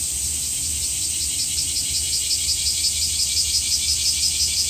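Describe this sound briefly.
Insects trilling in a steady, fast-pulsing chorus.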